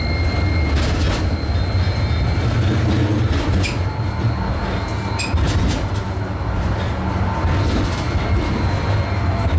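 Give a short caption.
Tram running on its track: a steady low rumble with irregular sharp clicks of wheels over rail joints.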